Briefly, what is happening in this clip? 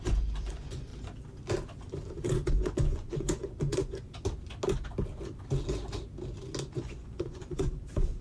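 Jigsaw puzzle pieces clicking and tapping against the tabletop and each other as they are picked up, sorted and pressed into place, in quick irregular clicks with soft bumps of hands on the table.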